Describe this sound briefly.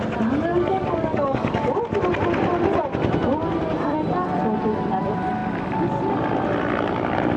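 Bell AH-1S Cobra attack helicopter flying aerobatic manoeuvres overhead: its single turboshaft engine and two-blade main rotor run loud and steady. The pitch glides up and down as the helicopter banks, climbs and passes.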